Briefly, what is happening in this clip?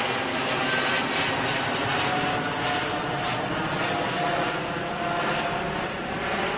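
Boeing 777-200ER airliner climbing out overhead after takeoff: loud, steady jet engine noise.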